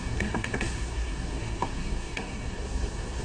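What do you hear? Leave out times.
Plastic panel buttons of a Yamaha PSR-E263 keyboard clicking as they are pressed one at a time to step the tuning value back to 440 Hz. There are about ten clicks.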